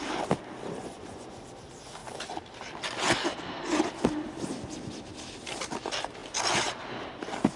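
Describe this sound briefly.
Goalie leg pads sliding and scraping on ice as a goaltender knee-shuffles side to side in the butterfly.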